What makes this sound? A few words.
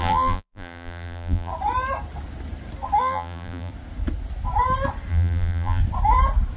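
poultry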